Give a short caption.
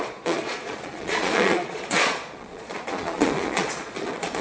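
Inflated latex balloons rubbing and squeaking against each other in short, irregular bursts as balloon pairs are pushed and twisted into a balloon garland.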